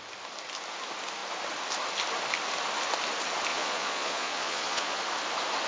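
Steady rain falling, fading in over the first couple of seconds, with scattered sharp ticks of individual drops.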